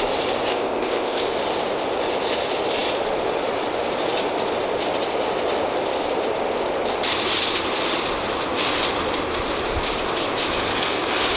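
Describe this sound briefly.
Steady rushing of a fast-flowing river.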